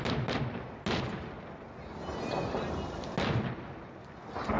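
Aerial firework shells bursting: a quick run of three bangs at the start, another about a second in, one about three and a half seconds in and another near the end, each followed by a rumbling echo.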